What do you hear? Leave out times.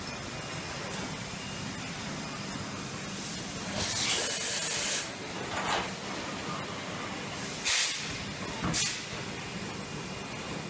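PET preform injection moulding machine running with a steady hum.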